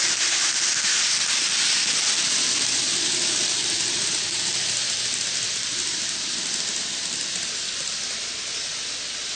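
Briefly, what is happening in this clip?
N gauge model train, a ten-car Micro Ace Keio 9000 series set, running on TOMIX superelevated track: a steady hissing rattle of wheels and motor on the rails.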